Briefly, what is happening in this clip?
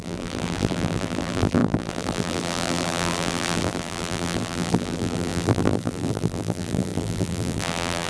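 Waves breaking on a sandy beach, with heavy wind buffeting the microphone. The noise is loud and steady, with brief breaks in it a few times.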